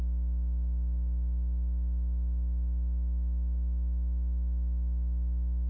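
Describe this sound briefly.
Steady electrical mains hum, low and buzzing, with a ladder of higher steady tones above it and no change in level.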